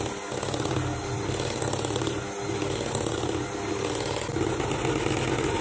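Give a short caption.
Electric hand mixer running, its wire beaters churning eggs into thick cream cheese batter in a glass bowl.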